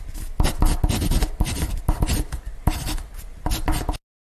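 Pencil sketching on paper: a run of quick, scratchy strokes that cuts off abruptly about four seconds in.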